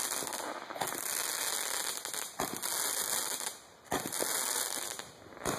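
Small Roman candle firing: a sharp pop about every second and a half as each shot leaves the tube, with a steady hissing of burning sparks between the shots.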